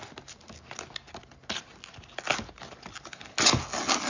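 Packing tape on a taped-up Priority Mail package crinkling and crackling as it is picked and peeled, then a loud rip as the tape and cardboard are torn open, about three and a half seconds in.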